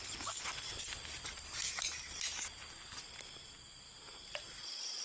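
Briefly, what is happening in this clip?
Steady high-pitched drone of insects calling in the background.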